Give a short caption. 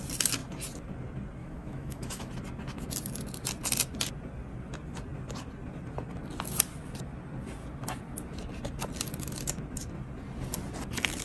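Stickers being peeled off a clear plastic sticker sheet and pressed onto a plastic envelope: scattered soft crinkles and small crisp peeling ticks.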